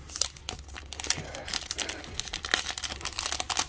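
Foil wrapper of a Panini Prizm football card pack crinkling as it is picked up and handled, a dense run of small, sharp crackles.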